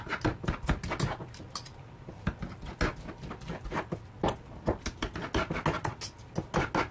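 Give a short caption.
Metal fork scraping and tapping on a cutting board while shredding cooked chicken breast: a long run of irregular clicks and short scratches.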